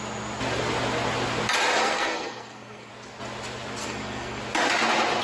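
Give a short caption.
Cut-off steel tubing and brackets tossed onto a scrap pile of metal.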